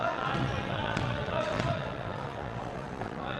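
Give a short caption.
Basketball game in a large indoor sports hall: a ball bouncing on the wooden court amid players' voices calling out, loud and continuous throughout.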